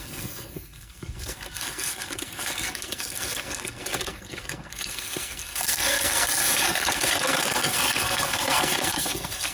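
Paper fast-food wrapper crinkling and rustling as it is handled, a dense crackle that grows much louder about five and a half seconds in and eases off near the end.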